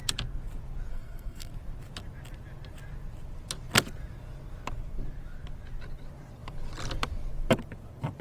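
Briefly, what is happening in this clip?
Steel wrench clinking and scraping on a rusty antenna mount as it is worked loose: sharp metallic clicks at irregular intervals, over a steady low rumble.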